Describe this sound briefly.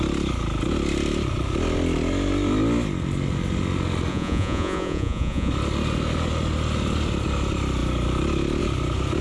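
Dirt bike engine heard close up from the bike itself, revving up and down again and again as the rider rolls on and off the throttle along a trail.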